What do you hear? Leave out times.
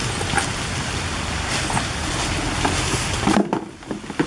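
Light rain and wind noise, steady, with a low rumble and scattered small ticks of drops.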